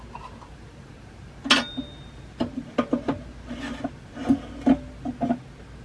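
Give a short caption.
Metal parts of a 1960s Duncan Duplex parking meter clinking, clicking and knocking as the dome housings are handled and fitted back onto the mechanisms. Scattered sharp clicks and taps.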